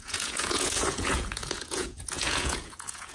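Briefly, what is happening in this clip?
Clear glossy slime packed with foam beads being squeezed and kneaded by hand, giving irregular crunching, crackling pops in bursts with a few brief pauses.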